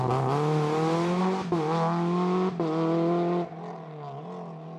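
Rally car's engine accelerating hard, its pitch climbing, with two quick upshifts about a second and a half and nearly three seconds in. It then fades as the car pulls away.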